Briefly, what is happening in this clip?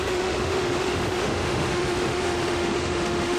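Offshore racing powerboat's engines running flat out at speed: a loud, steady drone under a continuous rushing noise.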